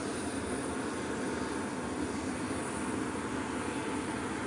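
Steady aircraft engine noise on an airfield: a constant rushing drone with a faint high whine above it, unchanging throughout.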